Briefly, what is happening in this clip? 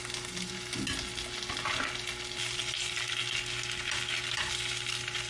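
Round slices of meat sizzling and crackling in a frying pan.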